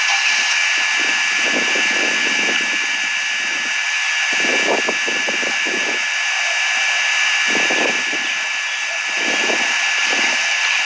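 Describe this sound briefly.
Loud, steady rushing noise with a thin high whine running through it.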